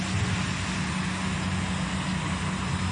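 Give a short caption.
Plastic tube extrusion line running: a steady low machine hum with a faint high whine over it and a few light ticks.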